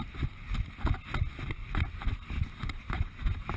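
Footsteps on grass, heard through a moving action camera while carrying jerry cans: dull thuds about twice a second over a low rumble.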